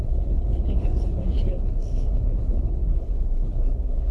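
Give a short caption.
Car engine and road noise heard from inside the cabin while driving: a steady low drone with an engine hum.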